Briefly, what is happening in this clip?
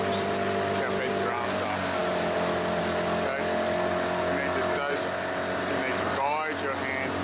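Motorboat engine running steadily.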